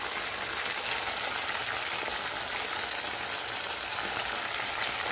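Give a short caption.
Sardines and tomatoes in sauce sizzling steadily in a frying pan.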